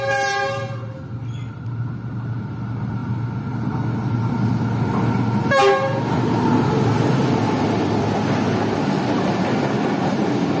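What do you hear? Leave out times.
Passenger express train passing close by.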